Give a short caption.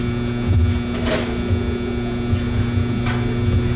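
Steady electrical mains hum on the sound system, with a few soft knocks and clicks scattered through it.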